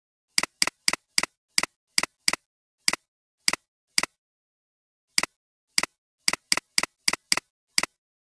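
Computer mouse button clicks, about nineteen of them at an uneven pace, some in quick runs of three or four a second, with a pause of about a second near the middle.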